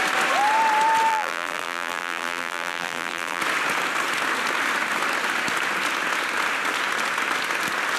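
Audience applauding steadily, with a brief high steady tone about half a second in.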